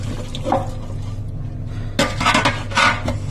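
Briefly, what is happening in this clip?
A metal spoon scraping and clattering against a metal pot in irregular bursts as raw chicken pieces are stirred and turned over with turmeric and salt.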